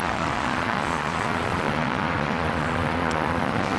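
2014 Yamaha YZF-R1's 1000cc crossplane-crank inline-four idling steadily through aftermarket Toce slip-on exhausts.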